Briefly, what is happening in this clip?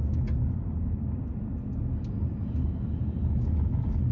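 Steady low rumble of a car's engine and tyres on pavement, heard from inside the cabin while driving.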